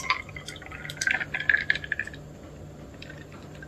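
Juice poured from a jug over ice into a glass tumbler: a faint splashing trickle that stops about two seconds in.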